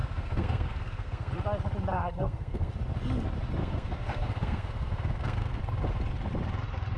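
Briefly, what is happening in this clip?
Yamaha Sniper motorcycle running as it is ridden along a dirt trail, with heavy wind rumble on the microphone.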